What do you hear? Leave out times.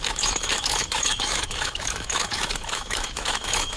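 Garden Weasel rotary cultivator rolled back and forth over turf, its metal star tines clicking and rattling steadily as they work grass seed into the soil.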